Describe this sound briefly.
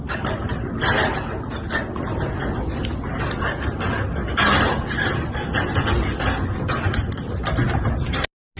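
Wire dog crate rattling and clinking in irregular clicks as a dog pushes at it.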